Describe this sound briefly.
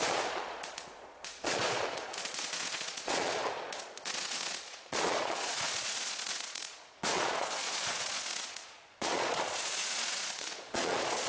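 Consumer firework battery firing shot after shot.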